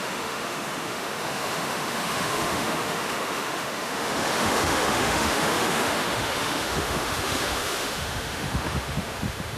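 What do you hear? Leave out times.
Small Mediterranean waves breaking and washing up on a sandy shore.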